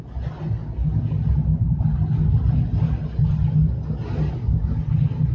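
Soft rustling and scuffing of cotton gi and knees on the mat as two aikido practitioners grip and move on their knees, over a steady low rumble of air noise.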